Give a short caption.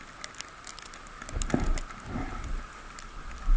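Handling noise on a body-worn action camera as the wearer shifts about: scattered small clicks and crackles, with a few low thumps of wind buffeting the microphone, over a faint steady high hum.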